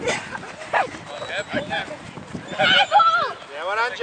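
Children's voices shouting and calling at a distance, the loudest call about three seconds in, with two short knocks in the first second.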